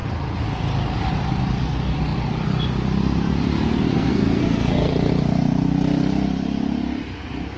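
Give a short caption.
Road traffic passing close by: car and motorcycle engines running.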